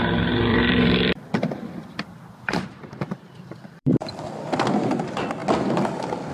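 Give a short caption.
Skateboard wheels rolling on concrete, broken by repeated sharp clacks of boards popping and landing, and the scrape of a board grinding a curved ledge and a rail.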